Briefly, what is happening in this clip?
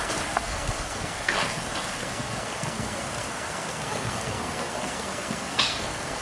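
Steady pouring rain, an even hiss, with a few short sharp ticks scattered through it.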